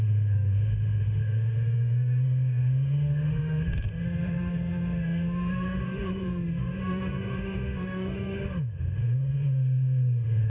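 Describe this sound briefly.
Junior X30 kart's 125cc two-stroke single-cylinder engine at race pace, heard onboard. Its note climbs steadily as it revs out along the straights and falls away through the corners.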